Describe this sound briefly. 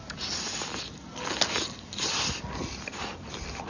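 A person biting and chewing crisp, chili-coated grilled food close to the microphone.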